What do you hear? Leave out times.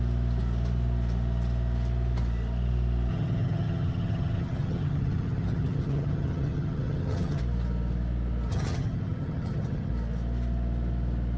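Bobcat CT2025 compact tractor's diesel engine running at a steady speed, with a few sharp knocks along the way.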